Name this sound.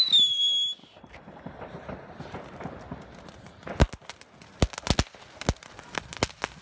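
fireworks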